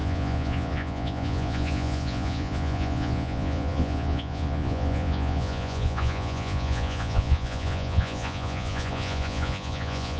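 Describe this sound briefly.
Water running steadily from a tap.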